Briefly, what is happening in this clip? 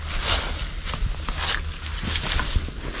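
Footsteps through brush, with pine boughs and leafy branches rustling and scraping as they are pushed aside, in many irregular crackles over a steady low rumble.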